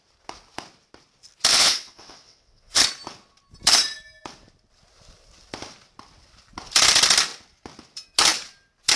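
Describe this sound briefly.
Pistol-caliber submachine gun or carbine fired in about fifteen short rapid bursts.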